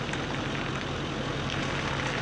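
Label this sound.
truck engine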